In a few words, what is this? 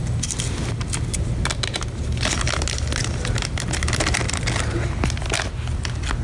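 plastic bag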